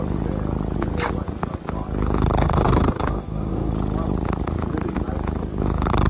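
Domestic cat purring right at the microphone, a continuous low rumble that swells louder about every three and a half seconds with its breathing, near two and a half seconds in and again near the end.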